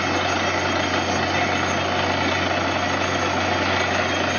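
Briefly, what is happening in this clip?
Truck-mounted compressor borewell drilling rig running steadily while drilling: the engine and air compressor at a constant load, with a fast, even chatter from the drill working in the hole.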